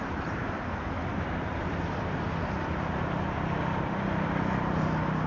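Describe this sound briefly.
Steady outdoor rumble of road traffic mixed with the running noise of a passenger train moving away along the track.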